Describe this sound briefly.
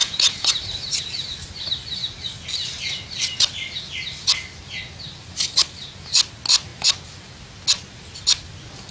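A curved sickle-like knife scraping the bark off a thin curry-leaf stick to bare its white core.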